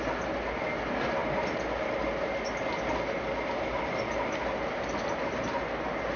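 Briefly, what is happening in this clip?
Steady running noise inside a VIA Rail LRC passenger coach at speed: wheels rumbling on the rails, with faint scattered clicks from the track.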